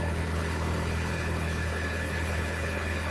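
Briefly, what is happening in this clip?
A 1960 Hoover Convertible Model 31 upright vacuum cleaner running steadily while vacuuming: a loud, even motor hum with a thin high whine above it, swelling slightly in loudness now and then.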